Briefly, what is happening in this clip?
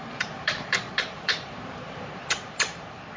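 Indian ringneck parakeet calling: a run of sharp clicks.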